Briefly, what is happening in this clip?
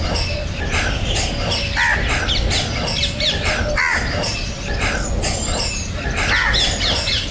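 Birds calling.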